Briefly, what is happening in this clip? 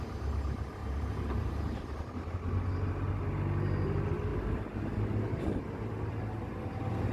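JCB telescopic handler's diesel engine running as the machine drives about, its note rising and falling with the throttle.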